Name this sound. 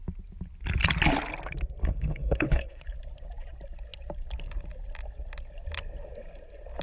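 underwater noise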